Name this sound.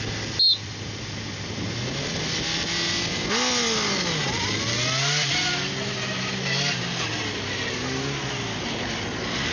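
motorcycle engine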